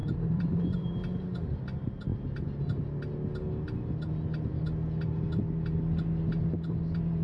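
Chevrolet Captiva Sport engine and road noise heard from inside the cabin while driving with the accelerator floored, a steady drone that does not climb in pitch. The SUV is down on power and won't rev past about 2500 rpm, which the mechanic suspects comes from poor fuel delivery to the high-pressure pump or a clogged exhaust.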